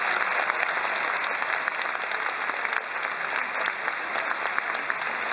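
Large audience applauding steadily, a dense run of many overlapping hand claps that eases off slightly toward the end.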